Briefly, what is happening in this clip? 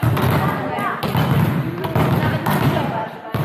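Volleyball practice in a sports hall: repeated volleyball hits and bounces off hands and the floor, under a continuous hubbub of players' voices, all echoing in the hall.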